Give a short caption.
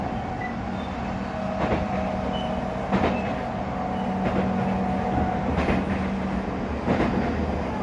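Odakyu 3000 series electric train running at speed, heard inside a motor car: steady hum and whine from its Mitsubishi IGBT VVVF inverter and totally enclosed traction motors over the rolling noise of the wheels.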